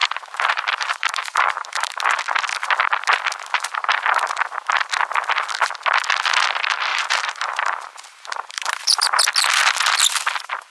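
Irregular crunching and rustling: footsteps on snow-covered ground and nylon tarp fabric being handled as the tarp is brought down over the tent. There is a short lull about eight seconds in.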